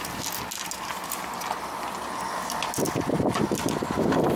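A freshly landed horse mackerel flapping on concrete: a rapid, irregular patter of slaps and taps that starts about three seconds in and grows louder, after a few light clicks.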